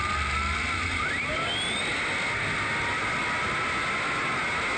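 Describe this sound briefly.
Engines of a three-engine supercharged modified pulling tractor, very loud and close, idling steadily.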